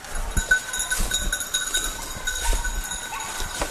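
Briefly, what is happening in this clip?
Petit basset griffon vendéen hound giving voice while hunting.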